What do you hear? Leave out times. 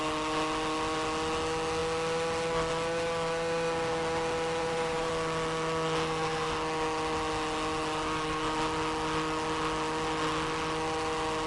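O.S. 25 engine of a 1/4-scale J3 Cub model plane running in flight, heard from inside the fuselage.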